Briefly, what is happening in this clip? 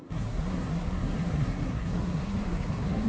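Car driving at speed.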